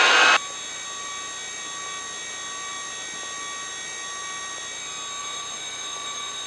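Eurocopter EC135 with one turbine engine running after start and the rotor turning: a steady turbine whine with several fixed high tones. A loud rush of noise cuts off suddenly about half a second in.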